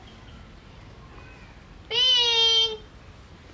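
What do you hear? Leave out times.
Air let out of a rubber balloon through its pinched neck.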